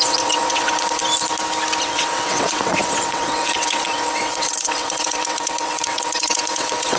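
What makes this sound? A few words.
knife chopping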